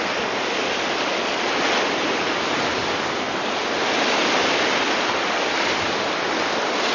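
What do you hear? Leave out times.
Choppy sea waves breaking and churning, with wind gusting on the microphone.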